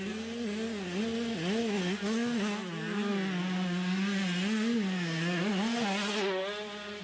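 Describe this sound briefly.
Two-stroke motocross bike ridden hard on a dirt track, its engine note rising and falling as the throttle is worked, dropping away briefly several times where the rider rolls off.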